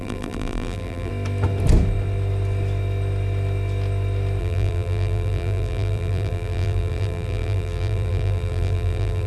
Maribor, Slovenia, Slomškov trg - Refrigerator jam
From the series of recordings of jamming with different ordinary objects - this one is "playing" a very loud old refrigerator - leaning it in different directions, opening it's doors, letting it sing on its own...
4 July 2008, 21:30